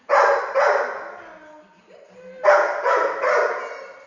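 Golden retriever barking: two pairs of loud barks, each fading away with the echo of a large hard-floored room.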